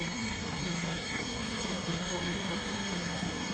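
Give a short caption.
CrossCountry Voyager diesel multiple unit running along the platform, its underfloor diesel engines droning steadily, with wheels clicking over rail joints as it passes.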